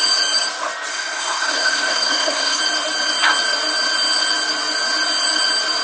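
CNC router spindle whining at a steady high pitch while a 6 mm end mill cuts a pocket in Merbau hardwood, with a brief dip about a second in and a short click midway.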